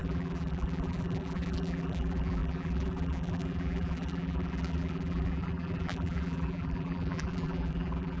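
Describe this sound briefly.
A steady low mechanical hum with a few short clicks.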